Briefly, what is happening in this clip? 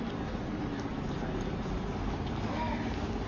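City street ambience: a steady low rumble of traffic, with faint voices of passers-by now and then.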